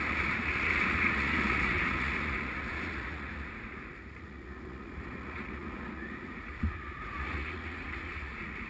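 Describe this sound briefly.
Airflow of a paraglider in flight rushing over the camera microphone, swelling and easing in waves.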